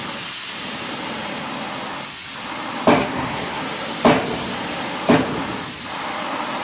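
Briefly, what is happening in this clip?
Compressed-air spray gun spraying, a steady hiss.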